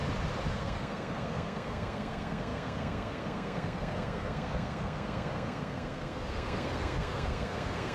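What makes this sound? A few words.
stream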